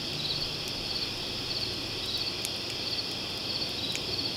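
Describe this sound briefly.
Crickets chirping in a steady, even rhythm, with a few faint sharp clicks.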